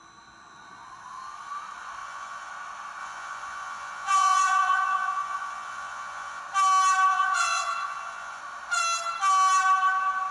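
Märklin 39848 H0 model of a DB class 182 electric locomotive, its ESU sound decoder playing through the small onboard speaker: a steady electric standing hum with a short rising tone about one and a half seconds in, then four horn blasts, the second dropping in pitch partway through.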